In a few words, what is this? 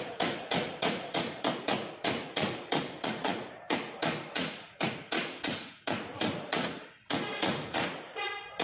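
hammer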